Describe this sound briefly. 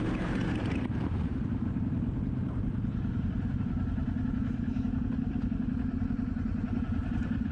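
Motorcycle engine running under way, its pitch rising and falling with throttle and gear changes, with wind rushing over the microphone.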